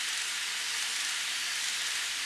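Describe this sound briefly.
N scale Shinkansen model train running on its track: a steady rolling hiss of small wheels and motor.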